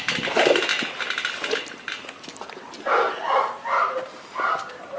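Metal clinking and rattling for the first two seconds, then a Presa Canario dog gives about five short cries in quick succession.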